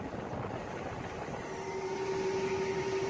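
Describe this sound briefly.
Yamaha 150 HP OX66 V6 two-stroke outboard running steadily at high cruise, around 4,500 rpm, with the boat planing, heard under the rush of wind and water.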